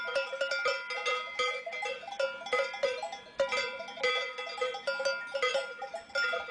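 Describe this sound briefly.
Cowbells worn by grazing cattle, clanking and ringing without a break as the animals move their heads to graze. Several bells of different pitches ring over one another.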